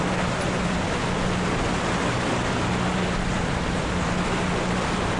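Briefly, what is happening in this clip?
Steady rush of sea water and wind as a boat moves through the sea, with a steady low engine hum beneath it.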